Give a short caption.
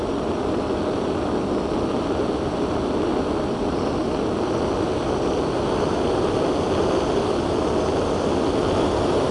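Onboard sound of a twin-motor electric RC plane in flight.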